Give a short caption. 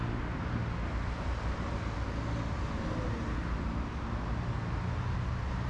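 Steady road traffic noise from a multi-lane road, with cars passing continuously.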